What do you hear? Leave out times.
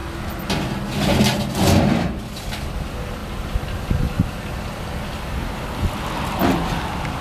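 A pickup truck's engine running as it backs down the tilted steel deck of a tandem-axle tilt-bed trailer and rolls off onto the ground.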